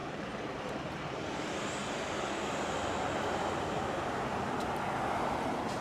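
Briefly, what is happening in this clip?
Fire vehicles driving past on a street.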